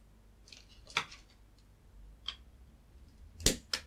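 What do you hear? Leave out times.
Plastic casing and circuit board of a plug-in ultrasonic insect repeller being handled during a teardown.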